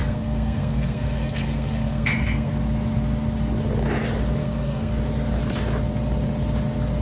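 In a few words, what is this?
kitten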